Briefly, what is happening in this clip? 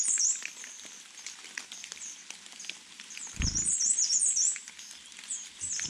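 Sumatran niltava nestlings begging at the nest.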